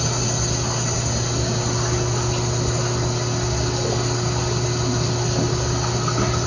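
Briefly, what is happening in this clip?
Steady hum and hiss of a running distillation column and its pumps, with a watery, pump-like quality.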